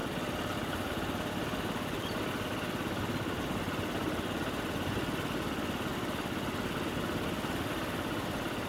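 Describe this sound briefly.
Steady low drone of ship engines.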